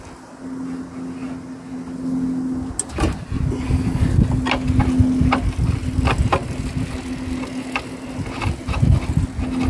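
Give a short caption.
Hand tools and metal parts knocking and clinking in irregular bursts during engine repair work.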